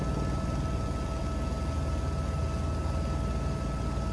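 Helicopter in flight heard from inside the cabin: a loud, steady low drone of engine and rotor with a constant whine on top.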